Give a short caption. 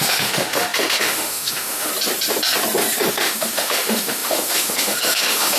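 Compressed-air spray gun hissing as it sprays finish onto wood, with many short clicks and knocks of workshop clatter mixed in.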